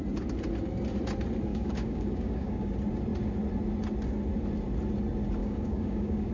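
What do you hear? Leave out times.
Airliner engines heard from inside the cabin.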